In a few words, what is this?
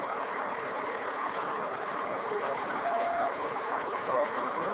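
fire engine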